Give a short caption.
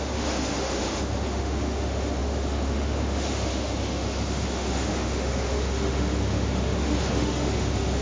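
A six-fan Manku multicrop thresher running under load as paddy is fed in, driven by a Mahindra 475 DI SP Plus tractor's 44 hp diesel engine.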